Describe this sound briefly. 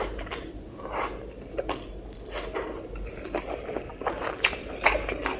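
Close-miked eating by hand.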